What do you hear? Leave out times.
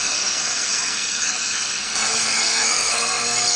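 Harbor Freight angle grinder with a cut-off disc cutting through thick 3/16-inch metal plate: a loud, steady grinding whine.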